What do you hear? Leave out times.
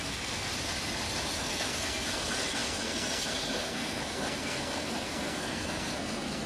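Norfolk Southern mixed freight train's cars rolling past close by at speed: a steady, loud rumble and clatter of steel wheels on the rails.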